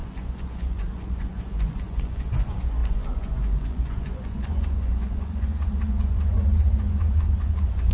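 Young rabbit chewing dry hay: quick, irregular crunching clicks. A low rumble underneath grows stronger about halfway through.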